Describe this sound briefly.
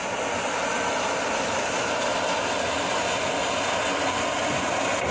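Rows of matchsticks burning, a steady rushing hiss of flame as the match heads keep catching, broken by four sharp pops.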